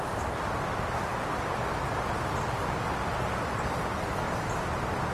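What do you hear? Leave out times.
Steady outdoor background noise, an even hiss with a low hum under it.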